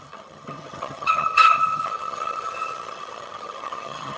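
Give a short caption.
SNCF 140C steam locomotive working a freight train along the line: wheels clattering over the rails with the engine's exhaust beats.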